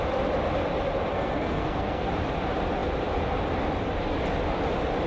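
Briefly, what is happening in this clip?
Inside a Soviet-built Ev3 (81-717-type) metro car running through a tunnel.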